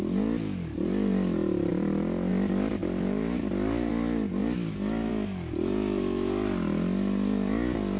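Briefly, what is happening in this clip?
Dirt bike engine running under constant throttle changes.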